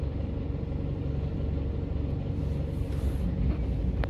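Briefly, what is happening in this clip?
Volvo B5TL bus's diesel engine idling with a steady low hum as heard from inside the saloon.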